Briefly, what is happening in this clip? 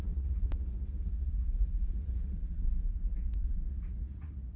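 Deep steady rumble of heavy construction machinery vibrating the house, heard from inside through the walls.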